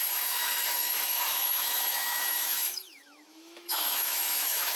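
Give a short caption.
Electric blower running, a steady rush of air with a motor whine, blowing over the engine bay.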